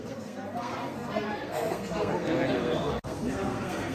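People talking: indistinct speech and chatter, broken by a very short gap about three seconds in.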